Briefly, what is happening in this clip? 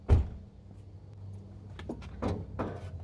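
Knocks and a heavy thud from a Jeep Cherokee XJ's body.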